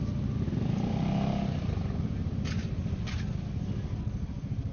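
Suzuki Address scooter's single-cylinder engine running at low speed with a steady low rumble as it rolls through a parking lot, swelling slightly about a second in. Near the middle there are two short high hisses about half a second apart.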